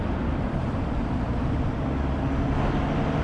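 Steady rumble of a car driving slowly, road and wind noise with a deep, even rumble and a hiss over it.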